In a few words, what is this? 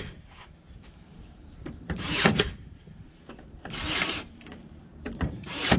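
brad nailer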